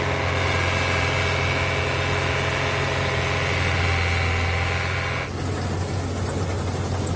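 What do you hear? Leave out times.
Combine harvester running steadily while it cuts and threshes standing oats: a loud low engine hum with a layer of steady whining tones from the working machinery.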